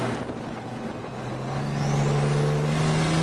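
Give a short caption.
GMC Syclone's turbocharged V6, heard from inside the cab under hard acceleration on a road course, with wind and road noise.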